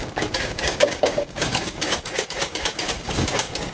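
Wire whisk beating a thick green banana mixture in a stainless steel saucepan, rattling against the pot's sides in a fast, irregular run of metallic clicks.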